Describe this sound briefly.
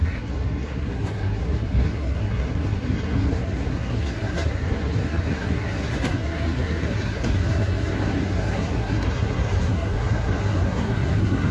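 Long freight train of open coal wagons rolling past as it pulls out of the station: a steady rumble of wheels on rail with scattered clicks over the rail joints, slowly getting louder.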